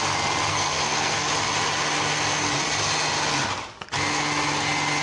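Electric hand mixer running steadily, its beaters whisking pancake batter in a plastic jug. The motor cuts out briefly about three and a half seconds in, then starts again.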